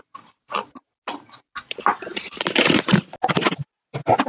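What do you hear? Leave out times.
Hand splashing a silicone Simple Dimple fidget toy about in a sink of soapy water: irregular splashes and sloshes.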